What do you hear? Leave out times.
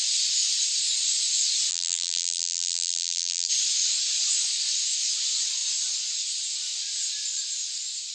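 A vast flock of starlings calling all at once.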